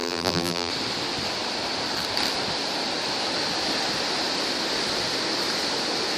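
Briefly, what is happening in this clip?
Steady rush of surf on a sandy beach.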